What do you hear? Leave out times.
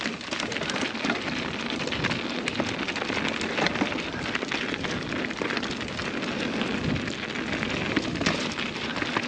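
Nukeproof Mega 275 mountain bike ridden over a rough gravel trail: a steady crackle of tyres on loose stones, with many small clicks and rattles.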